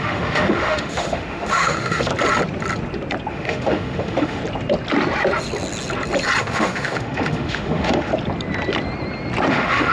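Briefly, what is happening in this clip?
Small waves slapping against the hull of a small aluminium boat, in irregular knocks over a steady wash of water and wind. A fishing reel is cranked now and then as a hooked fish is played on a heavily bent rod.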